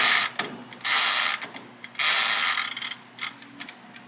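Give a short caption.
Kitchen handling sounds: crisp rustling and crinkling in several bursts, as dried green onion and kitchen paper are handled.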